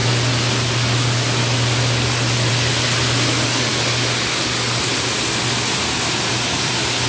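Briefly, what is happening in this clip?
Indoor waterfall splashing steadily over rock into a pool: an even, unbroken rush of falling water, with a steady low hum underneath.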